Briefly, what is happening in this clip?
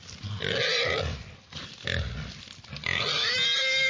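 A black feral pig squealing loudly while caught and held down by dogs: several squeals.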